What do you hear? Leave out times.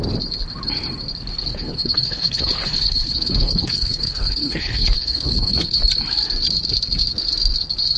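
Insects, crickets or katydids, chirring in one steady high-pitched drone.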